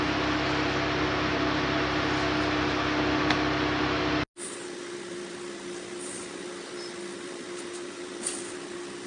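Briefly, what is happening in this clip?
Steady machine hum of a room's background.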